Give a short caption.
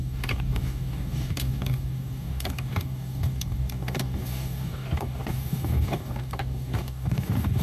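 Hands pressing, tapping and knocking on a Mercedes-Benz CLS550's door trim, wood panels and switchgear, making many short sharp clicks and taps as the trim is checked for creaks and rattles. A steady low hum runs underneath.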